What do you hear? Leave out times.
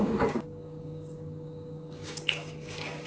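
Small kitchen handling sounds while a sesame-paste dipping sauce is made in an enamel bowl: a few light knocks and rustles of jars, a bottle and utensils.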